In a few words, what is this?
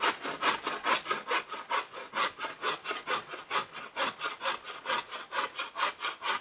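hand saw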